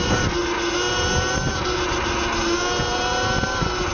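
Sur-Ron X electric dirt bike's motor whining under throttle, its pitch climbing slowly with speed and dropping back a few times as the throttle eases, over a steady rumble of wind on the microphone.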